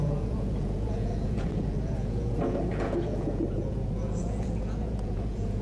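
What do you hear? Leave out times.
Open-air ambience: a steady low rumble with indistinct voices in the background.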